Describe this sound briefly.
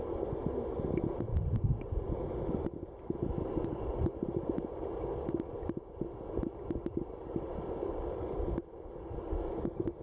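Muffled underwater sound of a river current flowing over a pebble bed: a steady rushing hum with irregular low thuds.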